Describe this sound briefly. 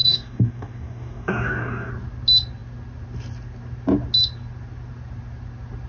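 Humidifier control panel beeping as its buttons are pressed.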